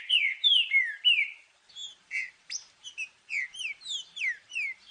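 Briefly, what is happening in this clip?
Green-winged saltator (trinca-ferro) singing.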